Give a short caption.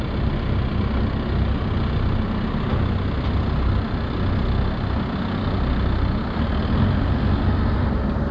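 City street traffic: a steady low rumble of passing cars and heavier vehicles, with no clear single event standing out.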